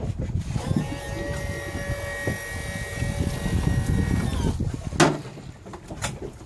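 A steady mechanical whine lasts about four seconds and then stops, its pitch dipping slightly as it ends, over a low rumble of wind and water on the boat. A single sharp knock follows about five seconds in.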